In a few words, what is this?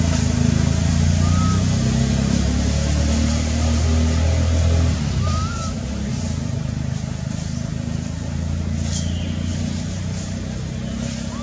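vehicle engine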